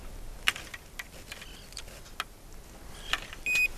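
Irregular light clicks and taps of fishing tackle being handled, with one short high beep near the end.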